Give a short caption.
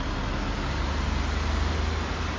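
Road traffic at a junction: vehicle engines running and cars moving past.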